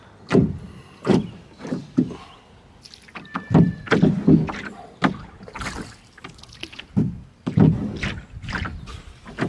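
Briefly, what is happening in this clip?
Paddling a cedar strip canoe.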